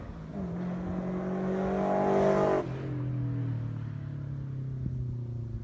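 Scion FR-S / Subaru BRZ / Toyota 86 flat-four engine through a Borla cat-back exhaust, the car driving by. The exhaust note grows louder, then drops suddenly in pitch about two and a half seconds in and fades slowly.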